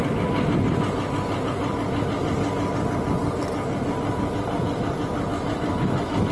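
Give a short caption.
Passenger train carriages rolling past below, wheels knocking and clicking over the rail joints irregularly, with a steady hum under the rumble.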